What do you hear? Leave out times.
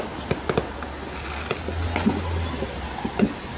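Fireworks going off in several places: irregular sharp bangs and pops.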